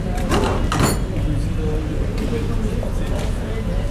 Vodnikov Trg, Ljubljana - cafe near market
coffee break at a cafe opposite the market, watching market activity, ambience
(Sony PCM D50, DPA4060)